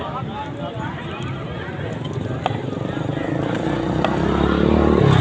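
Distant voices with a low engine rumble of a passing vehicle that swells toward the end, then a sharp crack of a cricket bat hitting the ball hard near the end, the strike that goes for six.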